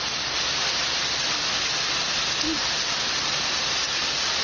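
Heavy thunderstorm rain pouring steadily, with the low hum of an air conditioner unit running underneath.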